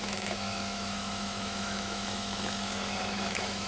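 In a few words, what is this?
massager motor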